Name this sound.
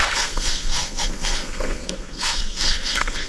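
water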